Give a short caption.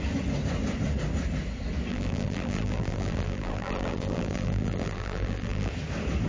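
Freight train of silo wagons rolling past close by, wheels clattering steadily over the rails.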